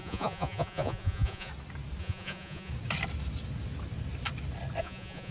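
Scattered light clicks and knocks of hands working around the ABS hydraulic control unit and its plastic wiring connector, with two sharper clicks about two and a half and four seconds in, over a steady low rumble.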